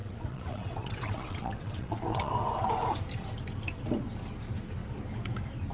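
Water splashing and dripping as a skinned squid body is rinsed by hand in a large metal basin of water, with drips falling back into the basin. A louder swish of water lasts about a second near the middle.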